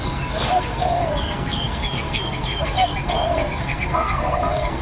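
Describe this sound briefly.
Wild birds calling together.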